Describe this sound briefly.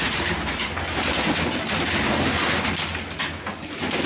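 A flock of domestic pigeons cooing inside their loft, with wings flapping as birds take off and fly about.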